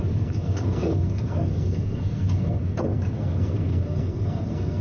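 Boat's engine idling: a steady low rumble, with faint voices over it.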